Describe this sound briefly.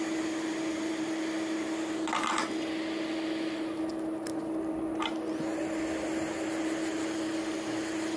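Hot-air blower running with a steady hum and rush of air, heating a phone's glued-on screen. A few sharp knocks, about five, come from the phone and card being handled.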